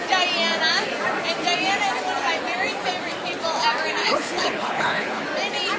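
Several people talking over one another at a table, women's voices prominent, in the steady chatter of a busy bar dining room.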